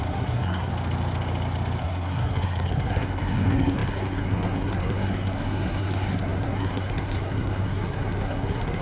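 A narrowboat's diesel engine running steadily, with the boat slipped into gear while held on its centre rope. About three seconds in, the engine's note changes and holds steady again.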